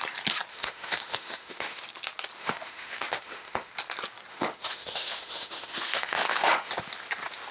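Plastic bubble-wrap packaging being pulled apart and crumpled by hand: irregular crinkling and crackling with many sharp clicks. The loudest snap comes near the end.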